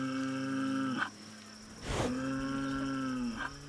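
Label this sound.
bull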